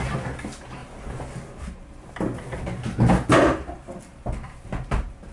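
Cardboard hobby boxes being lifted out of an opened cardboard shipping case and set down on a glass display counter. A rustling slide of cardboard comes first, then a loud clatter of boxes about three seconds in, followed by a few lighter knocks.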